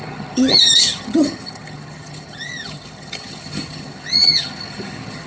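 Newborn ginger kitten mewing in thin, high, squeaky cries, three or four short calls a second or two apart, while its mother licks it clean.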